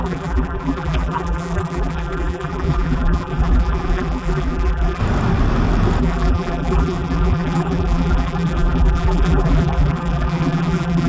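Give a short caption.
Steady rushing noise of a bicycle ride: wind buffeting the microphone with tyre and road rumble, and a few faint clicks.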